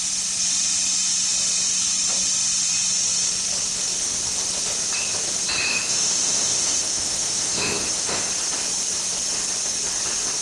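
Vacuum bottle filling machine running: a loud, steady hiss of air with a low hum underneath, and a few brief clicks near the middle.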